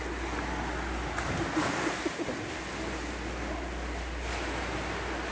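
Steady rushing noise with a low hum underneath, and faint snatches of distant voices about one and a half seconds in.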